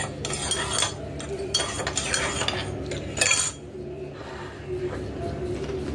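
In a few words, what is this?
spoon in mug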